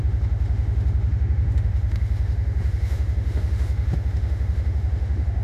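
Kawasaki Teryx side-by-side's engine idling with a steady, even low pulse.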